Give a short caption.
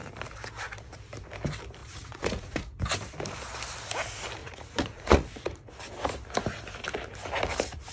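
Clear plastic binder pocket pages rustling and crinkling as they are turned by hand, in irregular crackles with small clicks.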